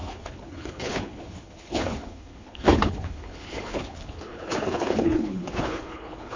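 Footsteps crunching and scuffing on loose rock rubble in a narrow mine tunnel, with sharp knocks here and there, the loudest about two and a half seconds in. Around the middle there is a short low sound that slides down in pitch.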